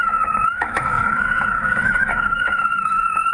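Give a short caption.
Tow boat's motor running at a steady speed, with a steady high-pitched whine that wavers slightly in pitch, over low wind and water rumble and scattered small knocks.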